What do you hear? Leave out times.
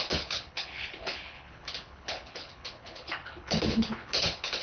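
A dog's claws clicking and scrabbling on a hard laminate floor as it jumps and spins, in quick irregular taps.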